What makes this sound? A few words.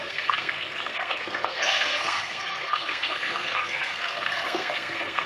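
frying meat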